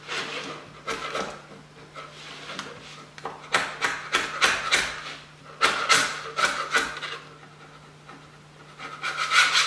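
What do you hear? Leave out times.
Small hand scraper scraping a plastic 3D-printed part off a textured PEI build plate in a series of short, irregular rasping strokes.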